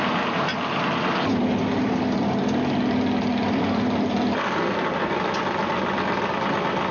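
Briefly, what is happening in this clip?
An engine running steadily and loudly.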